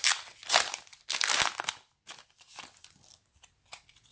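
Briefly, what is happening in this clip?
Trading-card pack wrapper being torn open and crinkled by hand, in irregular bouts of crackling.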